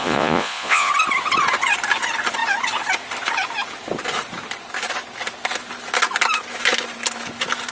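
Scissors scraping and snipping at the packing tape on a cardboard box, with clicks and cardboard rustling throughout. About half a second in, a wavering squeal lasts a few seconds, then the flaps are pulled open.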